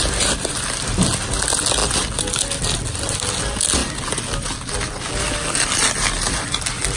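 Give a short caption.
Bubble wrap crinkling and crackling in irregular bursts as hands pull it open to unwrap a doll.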